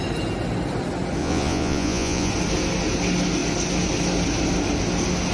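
Horizontal hammer mill crushing steel turnings: a loud, steady heavy-machine drone with a low hum, joined about a second in by a harsher high hiss.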